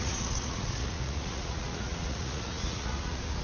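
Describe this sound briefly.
Passenger train coaches rolling past close by.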